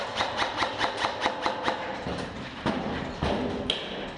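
Airsoft guns shooting: a quick run of about nine sharp cracks, about five a second, then two single cracks near the end.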